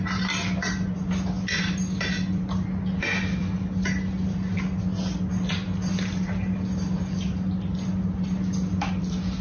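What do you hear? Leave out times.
Forks clinking and scraping on plates during a meal: scattered light clicks.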